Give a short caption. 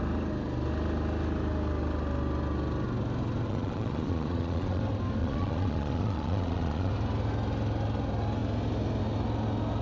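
Yamaha Kodiak 700 ATV's single-cylinder engine running under way on a dirt trail, its engine speed rising and falling as the rider eases on and off the throttle.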